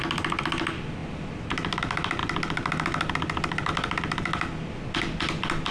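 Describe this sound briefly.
Typing on an Akko 3068B Silent 65% mechanical keyboard with Akko Jelly Pink linear switches and PBT dye-sub keycaps.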